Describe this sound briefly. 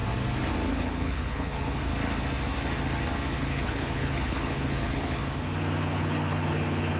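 Searey amphibian's pusher engine and propeller heard from the cockpit while the plane is on the water.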